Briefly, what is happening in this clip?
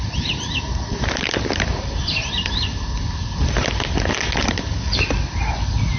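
Small birds chirping in the background.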